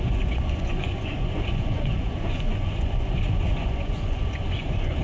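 Passenger train carriage running along the rails, heard from inside the car: a steady low rumble with faint scattered clicks.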